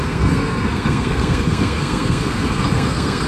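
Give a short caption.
Steam-hauled freight train rolling past close by.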